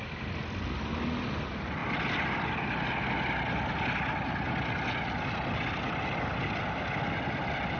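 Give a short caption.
Diesel locomotive hauling a train of tank wagons past at close range.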